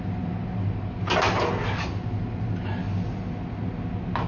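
A nonstick pan being handled on a gas stove's grate while an omelet is folded in it: a brief rustling scrape about one and a half seconds in, and a sharp knock of the pan near the end.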